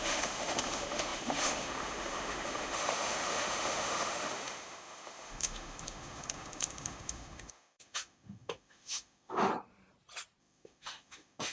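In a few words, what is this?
food preparation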